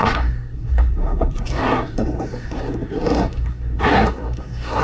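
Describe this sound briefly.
Hands handling wiring and small plastic parts: irregular rubbing and rustling with a few sharp clicks, over a low steady hum.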